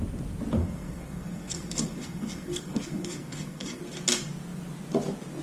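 Hands handling an underwater camera housing as a plug is unscrewed from its connector port: small rubbing sounds and a run of faint ticks, with one sharper click about four seconds in.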